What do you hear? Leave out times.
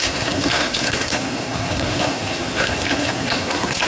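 Budgerigar bathing in a shallow plastic tub of water among wet lettuce leaves: faint, irregular little splashes, flicks and patters of water as it ducks and flutters, scattered throughout.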